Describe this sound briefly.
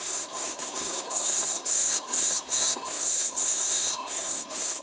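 A turning tool cutting into a wooden vase blank spinning on a lathe. The shavings peel off with a steady high hiss broken by many brief gaps, over a faint steady tone.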